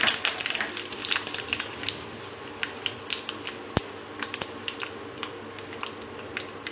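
Curry leaves frying in hot sesame oil in a small iron kadai with mustard seeds and urad dal: a steady sizzle with scattered crackles and pops, busier at first and thinning out, and one sharper pop about three and a half seconds in.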